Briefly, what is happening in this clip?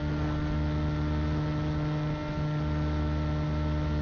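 Motor and propeller whine of an FPV radio-controlled aircraft in flight, picked up by its onboard camera: a loud steady drone with a higher tone that drifts slowly up and down in pitch.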